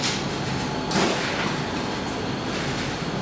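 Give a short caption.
Bar stools being lifted down off a table and set on the floor, giving a few knocks and scrapes, over a steady low hum.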